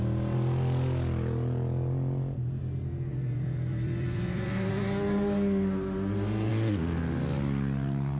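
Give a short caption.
Sport motorcycles' engines at high revs as the bikes come along the track and pass. The engine note climbs.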